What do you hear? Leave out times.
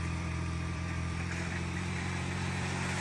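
Diesel dump truck engine idling.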